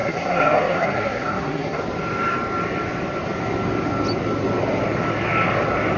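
Twin Pratt & Whitney Canada PW127 turboprop engines of an ATR 42-500 airliner flying past on approach to land. A steady high whine rides over a broad propeller drone.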